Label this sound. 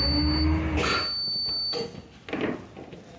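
stair lift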